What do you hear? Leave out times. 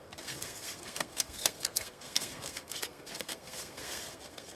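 Corrugated aluminium flexible chimney pipe crinkling and rattling as it is handled, in irregular bursts of crackling.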